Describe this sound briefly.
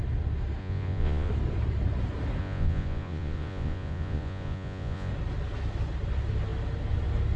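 Audi A6 C5 2.8 quattro with its V6 engine, running at low revs as it creeps down a steep snowy dirt track, heard as a steady low rumble through a bonnet-mounted camera.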